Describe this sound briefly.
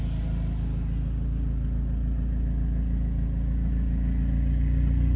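A 2001 Saab 9-5 Aero's turbocharged four-cylinder engine idling, heard from inside the cabin as the car creeps forward in slow traffic.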